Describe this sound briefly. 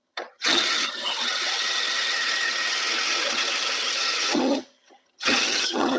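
Power drill driving self-tapping screws into the steel bars of an IBC tote cage.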